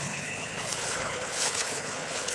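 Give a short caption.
Nissan SUV's engine running at low revs as it crawls over rough ground, with a whine that slowly rises and falls in pitch. Scattered sharp cracks of twigs and brush snapping under the tyres.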